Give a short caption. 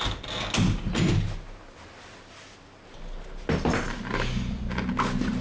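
A few household knocks and thumps, like a door and bags being handled.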